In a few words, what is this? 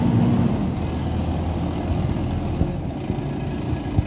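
truck engine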